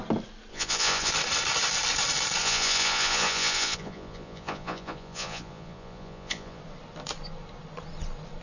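A sharp knock, then a loud, fast rattling noise for about three seconds that cuts off suddenly, followed by a few light clicks and taps over a faint steady hum.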